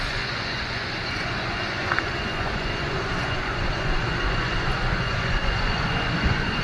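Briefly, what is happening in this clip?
F-16 fighter's jet engine running at low power as the jet rolls out along the runway: a steady high-pitched whine over a rumble.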